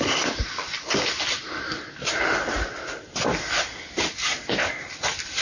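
Footsteps on loose rock and gravel: a faint, irregular string of steps, scuffs and small stone knocks.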